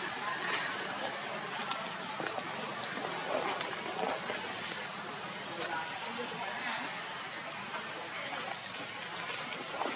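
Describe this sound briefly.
Steady insect chorus of two constant high-pitched drones.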